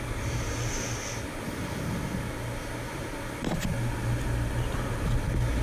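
Steady low hum of a running geothermal heat pump system's air handler, with a single sharp knock about three and a half seconds in.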